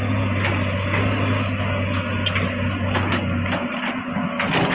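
Komatsu PC200 long-arm excavator's diesel engine running steadily under load while it digs, with a few sharp knocks and clanks from the machine working the soil, the loudest just before the end.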